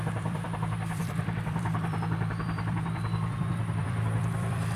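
A steady low drone from a running motor or engine, unchanging throughout, with a fast even pulse in it.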